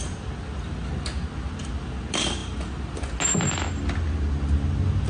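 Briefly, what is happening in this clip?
Short bursts of a handheld power tool working at a car's front wheel.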